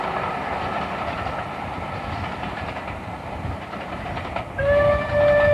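Bulleid West Country class steam locomotive and its train running away into the distance, the train noise slowly growing quieter. About four seconds in, the locomotive's steam whistle sounds one long steady note, the loudest sound, still going at the end.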